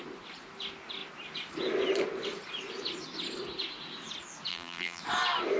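Birds chirping over and over with short high chirps, and hens clucking softly underneath. A louder bird call comes near the end.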